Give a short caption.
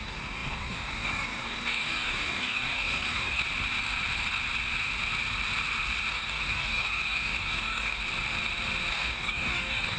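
Steady wind rush on the microphone of a camera riding on a motorcycle at highway speed, with engine and road noise underneath.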